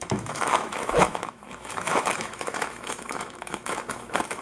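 Plastic bag of rice crinkling and rustling as it is handled, with many small clicks and light knocks.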